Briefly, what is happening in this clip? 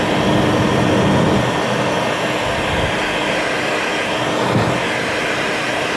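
Electric heat gun blowing steadily, a rush of hot air with a faint constant hum, heating a polyethylene repair strip and the kayak's plastic hull around the scupper hole until the plastic softens for welding.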